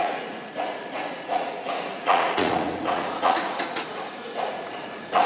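Repeated dull knocks and thuds, roughly one every half second, with a heavier thud about two and a half seconds in: metal-working impacts such as hammering during assembly.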